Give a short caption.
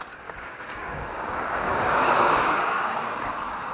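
A road vehicle passing close by.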